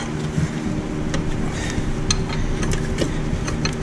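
A few sharp, light metallic clicks and clinks of a wrench working on a rear brake caliper and its bolts, at irregular moments over a steady low hum.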